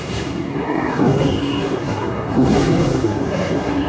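Chalk scratching and tapping on a blackboard as a word is written, over a steady background noise, with louder strokes about a second in and again near three seconds.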